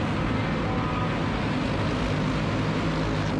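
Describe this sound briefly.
A pack of clone-class racing go-karts running at speed together, the steady loud drone of their small single-cylinder four-stroke clone engines filling an indoor arena.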